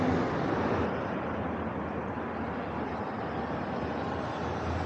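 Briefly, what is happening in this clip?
Steady outdoor road traffic noise.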